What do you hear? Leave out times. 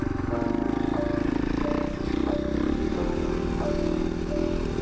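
KTM 500 EXC-F supermoto's single-cylinder four-stroke engine running while being ridden, its pitch rising and falling repeatedly as the throttle opens and closes.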